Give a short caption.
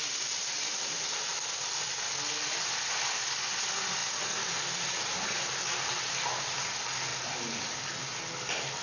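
Sliced red onions sizzling in a hot stainless-steel electric skillet. The loud hiss starts suddenly as they go into the pan and eases off slowly, with a few light clinks of a utensil or lid.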